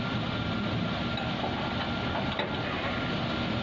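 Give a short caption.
Steady loud drone of airport ramp machinery around a parked airliner, with a constant high-pitched whine and a lower hum running through it. There are two small clicks late on.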